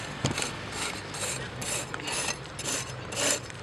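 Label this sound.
rake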